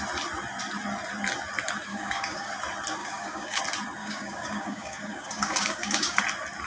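A plastic bag of powdered milk crinkling and crackling as it is handled, most of all about three and a half seconds in and again for about a second near the end, over a steady mechanical hum.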